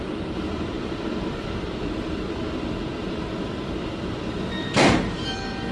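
A single sharp bang about five seconds in, fading within half a second, over a steady background hum.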